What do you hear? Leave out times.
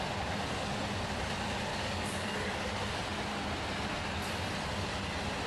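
Double-stack intermodal container train rolling past.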